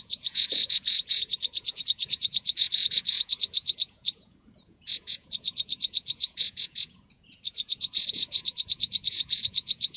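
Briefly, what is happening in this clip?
A rapid, high-pitched pulsing trill from a small calling animal, running in long bursts broken by short pauses.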